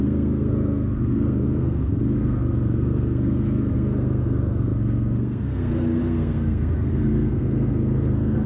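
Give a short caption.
Can-Am Outlander 850 ATV's V-twin engine running at trail speed, its revs rising and easing off again and again over rough ground.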